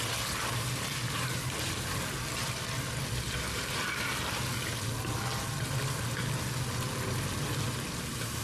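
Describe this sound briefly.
Black chickpeas frying in desi ghee and spice masala in a hammered metal pot, sizzling steadily while a wooden spoon stirs them, with a few faint scrapes of the spoon. This is the bhuna stage, with the chickpeas fried until the ghee separates from the masala.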